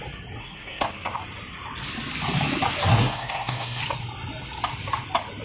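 Hot oil sizzling around a wire basket of potato fries in a frying pot, swelling in the middle, with a few sharp metal clinks of the basket.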